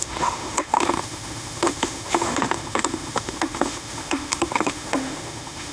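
Footsteps crunching on dry twigs and forest litter: irregular sharp snaps and crackles, a few a second, stopping a little after four and a half seconds in.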